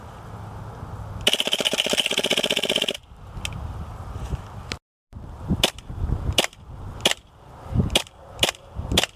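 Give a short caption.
KWA MP9 gas-blowback airsoft submachine gun firing.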